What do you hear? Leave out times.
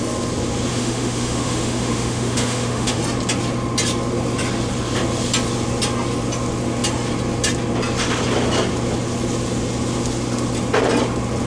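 Machacado and scrambled eggs sizzling on a flat-top griddle while a metal spatula scrapes and taps against the steel plate in irregular clicks, with a couple of louder knocks, over a steady low kitchen hum.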